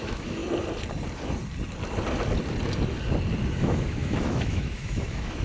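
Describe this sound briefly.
Wind rushing over the microphone as an enduro mountain bike rides fast down a rough trail, with a steady rumble and frequent knocks and rattles from the tyres and bike over the rocky ground.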